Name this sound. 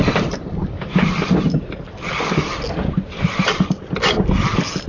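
water lapping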